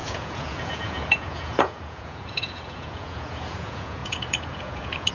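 Cutlery and dishes clinking at a table: a few light clinks, then a quicker run of small clinks near the end, over a steady low background hum.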